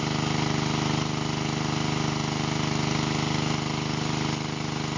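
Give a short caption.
Small air-cooled petrol engine driving a portable water pump, running steadily under load, with water gushing from the outlet hose.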